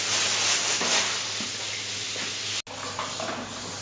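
Food frying in a pan: a steady sizzle that cuts out for an instant about three seconds in, then carries on.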